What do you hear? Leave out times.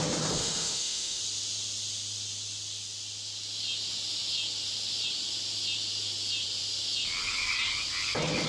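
Night-time jungle ambience of croaking frogs and chirping insects over a low steady hum, with scattered clicks and knocks.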